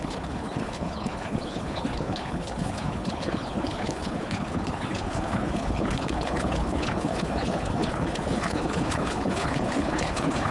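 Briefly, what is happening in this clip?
Hoofbeats of two trotters pulling sulkies at speed on a sand track.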